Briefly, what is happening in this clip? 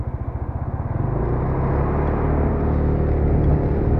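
Yamaha N-Max scooter's single-cylinder engine running under way, with road and wind noise.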